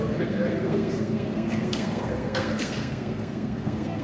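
Indistinct talking, with two short sharp sounds around the middle.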